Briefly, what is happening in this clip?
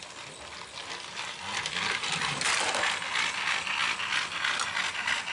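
Battery-powered TrackMaster Thomas toy engine's small motor and gears running on plastic track.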